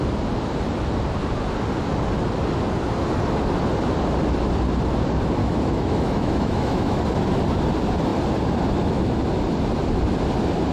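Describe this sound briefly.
Wind buffeting the microphone over a steady wash of sea surf.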